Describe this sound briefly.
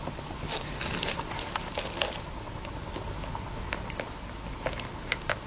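A pin brush scraping through a cat's fur while the cat bites and claws at the brush.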